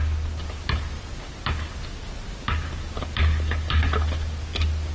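A basketball bouncing on an asphalt street during one-on-one play: about seven sharp thuds at uneven intervals, over a low steady rumble.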